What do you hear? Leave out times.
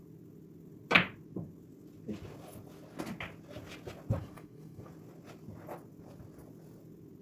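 Snooker balls clicking as shots are played.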